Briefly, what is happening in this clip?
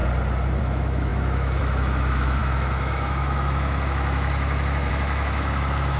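John Deere 2840 tractor's six-cylinder diesel engine running steadily at low speed as the tractor drives slowly around.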